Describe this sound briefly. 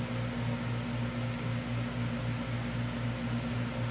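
Steady low hum of a mechanical fan with a slight even pulse. A few light metallic clicks come and go, from the 14 mm bolts being started by hand.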